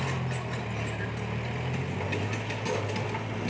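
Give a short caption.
A heavy machine's diesel engine running steadily, with scattered clanks and clicks.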